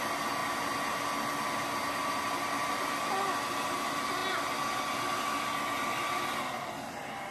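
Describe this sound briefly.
Handheld Revlon hair dryer switched on and running steadily, blowing hot air to melt crayon wax.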